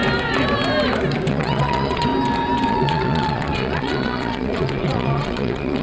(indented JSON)
{
  "title": "Stadt-Mitte, Düsseldorf, Deutschland - Düsseldorf. Theodor Körner Street, City Marathon",
  "date": "2013-04-28 12:30:00",
  "description": "In the city center during the annual city marathon. The sounds of passengers speaking and encouraging the runners at the street which is blocked for the city. Nearby at the street a group of drummers playing.\nsoundmap nrw - topographic field recordings, social ambiences and art places",
  "latitude": "51.23",
  "longitude": "6.78",
  "altitude": "47",
  "timezone": "Europe/Berlin"
}